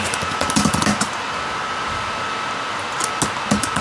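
Computer keyboard keystrokes: a short run of clicks about a second in, then a pause, then a few more clicks near the end as the file is saved. A faint steady tone hums underneath.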